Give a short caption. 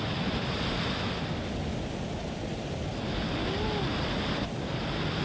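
Steady rush of a swollen mountain stream, with water pouring over rocks and over a small check dam.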